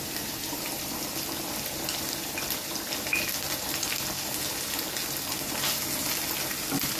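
Chopped onions and flaked canned tuna sizzling in olive oil in a frying pan, a steady hiss with scattered crackles. A wooden spoon gives a few light knocks against the pan, the clearest about six and a half seconds in.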